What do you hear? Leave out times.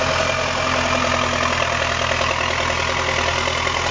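MTZ 952.3 tractor's diesel engine running steadily while its big lugged tyres churn through deep mud and water.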